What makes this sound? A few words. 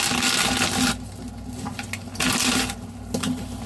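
food packet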